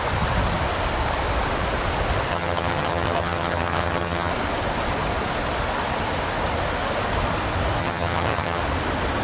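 Steady hiss of rain falling on open water, with a low rumble underneath.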